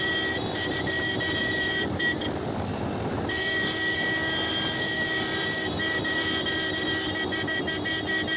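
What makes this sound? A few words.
vehicle horn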